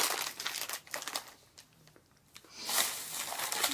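Plastic snack bag crinkling as it is handled and reached into, in two bouts with a short quiet gap about halfway through.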